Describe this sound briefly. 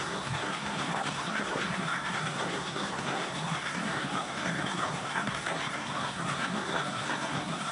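A stream running steadily: a constant, even rush of flowing water.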